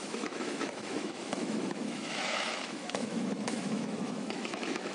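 Fireworks display: aerial shells bursting in several sharp bangs over a continuous dense crackle of stars. A brief hiss comes about halfway through.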